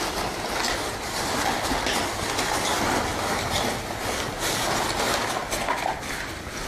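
A dog rooting through a cardboard box of crumpled newspaper with its head and nose, hunting for hidden treats: paper rustling and crinkling, with many scattered light clicks and taps. It grows quieter near the end.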